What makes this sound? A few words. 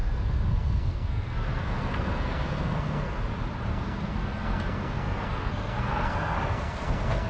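road traffic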